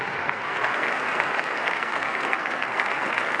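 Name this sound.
applause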